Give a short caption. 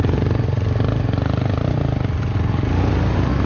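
ATV engine running steadily under throttle as the quad rides along a rough grass and dirt trail.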